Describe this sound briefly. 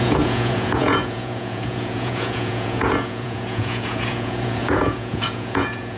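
Bacon sizzling in a frying pan, with a handful of sharp clicks and knocks of a utensil against the pan.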